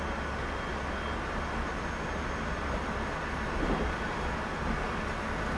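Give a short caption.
JR Central 373 series electric train running, heard inside the motor car KuMoHa 373-13: a steady rumble of wheels on rail with a faint whine that rises slowly in pitch.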